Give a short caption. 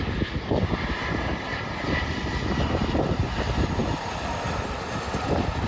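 An Airbus A330-300's Rolls-Royce Trent 700 jet engines on final approach, a loud, steady engine drone with a thin whine, as the airliner flies low past on its way to touchdown.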